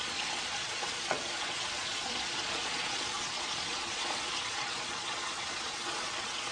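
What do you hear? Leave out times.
Flour-coated chicken pieces deep-frying in a pot of hot oil: a steady, loud sizzle of bubbling oil.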